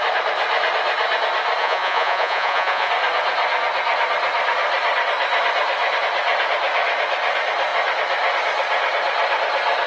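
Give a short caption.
Model trains running on the layout: a steady rolling and motor noise that keeps an even level throughout.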